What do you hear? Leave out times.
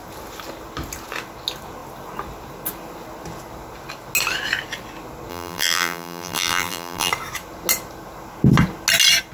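Spoon and plate clinking and scraping while someone eats.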